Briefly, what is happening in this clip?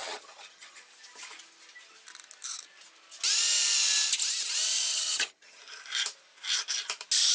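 Cordless drill/driver running in two short bursts, driving into an aluminium rail on a wooden upright; in the first, longer burst the motor's pitch dips and recovers as it bites. A few light knocks of handling are heard between the bursts.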